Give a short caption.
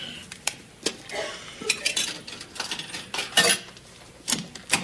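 Coins clinking and sharp clicks and clunks from a soda vending machine being worked.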